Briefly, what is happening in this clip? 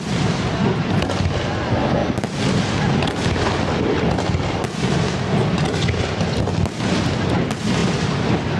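Aerial fireworks display.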